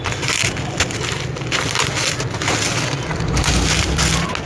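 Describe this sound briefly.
Plastic bubble wrap crinkling and crackling in irregular sharp clicks as it is handled and cut open with scissors.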